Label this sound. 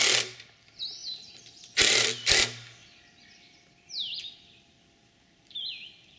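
power driver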